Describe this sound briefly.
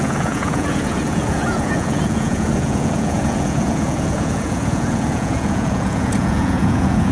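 Roadside sound at a pro bike race.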